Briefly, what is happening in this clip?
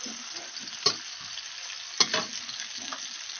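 Chopped shallots, garlic and chillies sizzling in hot oil in a wok, stirred with a metal spatula that scrapes and taps against the pan.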